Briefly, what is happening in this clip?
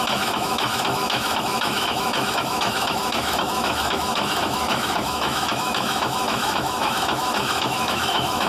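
Epson L380 ink-tank inkjet printer printing a page.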